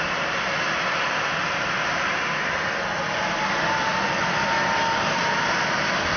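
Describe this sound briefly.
Steam from the A1 Pacific steam locomotive Tornado hissing loudly and continuously as it blows out through the engine shed doorway, with a few deep low thumps along the way.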